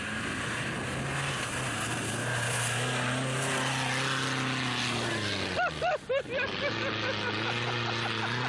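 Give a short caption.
Engine of a modified off-road 4x4 revving hard as it takes a run-up through swamp mud, the revs rising and falling under load.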